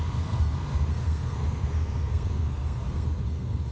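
Deep, steady rumbling drone from the documentary's soundtrack, with a faint thin high tone held above it.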